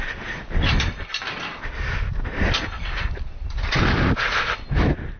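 Metal field gate being handled and swung open: a string of irregular clanks, rattles and scrapes, roughly one a second.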